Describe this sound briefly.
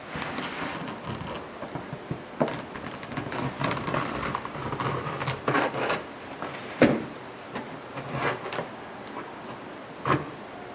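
Scissors snipping and scraping through packing tape along the seam of a large cardboard box, with irregular clicks, scrapes and rustles of tape and cardboard.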